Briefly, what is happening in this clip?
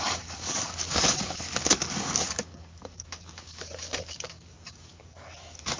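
A stick stirring Quikrete sand topping mix into water in a coffee can.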